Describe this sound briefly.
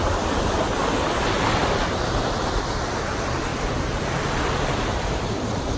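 Wind-driven waves of Lake Superior breaking and washing up a sandy beach.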